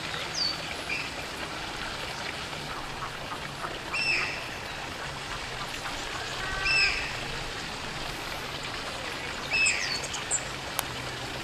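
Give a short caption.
Birds calling over a steady hiss of running water.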